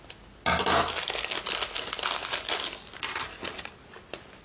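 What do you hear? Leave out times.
A small plastic packet being torn open and crinkled by hand, in irregular crackles.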